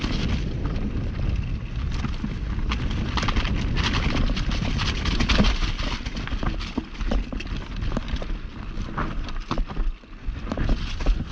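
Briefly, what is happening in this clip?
Mountain bike descending a rough downhill trail: wind buffeting the microphone and tyres rumbling over dirt and rocks, with many sharp clatters from the bike as it hits bumps.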